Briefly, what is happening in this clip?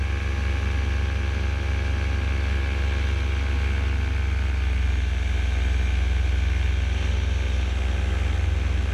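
Paramotor engine and propeller running steadily in flight.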